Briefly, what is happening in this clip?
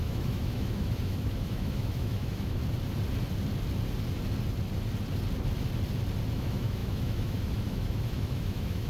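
Steady low rumble of an emergency vehicle's engine and tyres on a wet highway, heard from inside the cab.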